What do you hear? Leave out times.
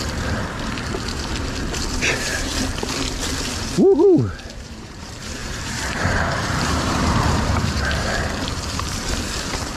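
Mountain bike riding along a dirt trail: a steady rush of tyre and wind noise.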